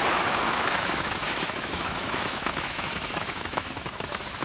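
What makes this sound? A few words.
skis on snow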